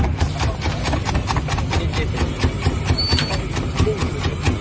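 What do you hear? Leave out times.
Street-food kitchen din: gas burners under omelette pans with a steady low rumble and constant rapid crackling, and indistinct voices in the background.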